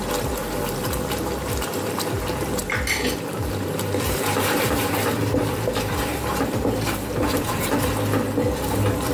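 Wooden spatula stirring and scraping a thick spice paste against a non-stick pan, with irregular knocks and scrapes and a light sizzle of the paste frying in oil. A steady low hum runs underneath.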